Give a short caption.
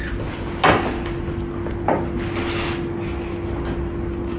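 Scottish Fold kitten pouncing after a wand toy, its jumps and landings on the rug making about five scattered soft thumps and knocks, over a steady faint hum.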